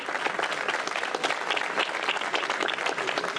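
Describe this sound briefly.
Audience applauding.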